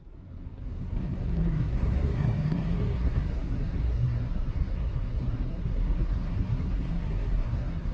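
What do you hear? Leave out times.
Street traffic running past: a steady rumble of car and motorbike engines.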